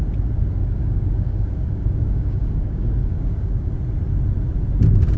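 Steady low rumble of tyre and road noise with engine hum, heard inside a car's cabin while it drives at speed. A brief louder noise comes just before the end.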